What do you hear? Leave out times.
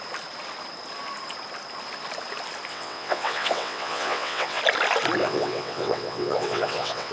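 Water splashing and sloshing as an alligator thrashes and chews prey at the surface.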